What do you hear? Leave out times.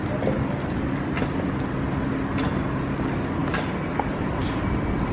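Steady low rumble of motor-vehicle traffic.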